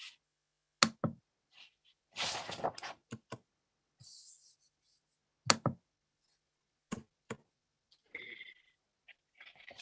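About seven sharp clicks and knocks, some in quick pairs, between short bursts of rustling or breath noise in a quiet small room.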